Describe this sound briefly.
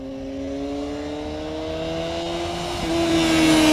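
Motorcycle approaching along the road and passing close by.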